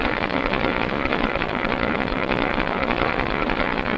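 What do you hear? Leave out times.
A steady, even hiss with a fine crackle, without pitch or rhythm and unchanging in level.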